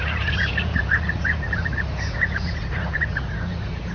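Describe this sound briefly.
A group of European bee-eaters calling: many short calls, repeated and overlapping.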